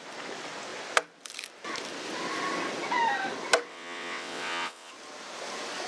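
Steel blade chopping into a freshly cut log to strip its fibrous bark: three sharp strikes, about two and a half seconds apart.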